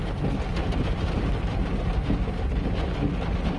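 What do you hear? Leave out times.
Steady rain falling and pattering on surfaces, with a low rumble underneath.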